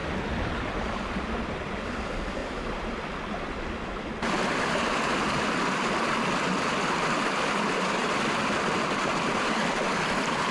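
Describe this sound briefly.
Small mountain brook running over rocks, a steady rushing of water with a low rumble of wind on the microphone.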